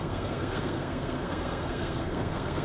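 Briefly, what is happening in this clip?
A car cruising at freeway speed, heard from inside the cabin: a steady rumble of tyre and road noise.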